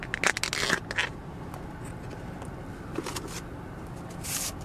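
Thin plastic lid being pried off a round takeout deli container, a quick run of crackling clicks about a second long, with a brief rustle near the end.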